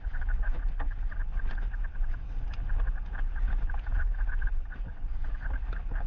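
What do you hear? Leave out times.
Mountain bike descending a dirt singletrack: a loud, steady rush of wind on the microphone and tyres rumbling over the trail, with the bike clattering over bumps.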